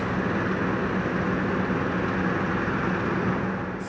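Steady, loud mechanical roar with a low hum underneath, from hot air balloon launch equipment: propane burners and petrol-engined inflator fans at work on the launch field.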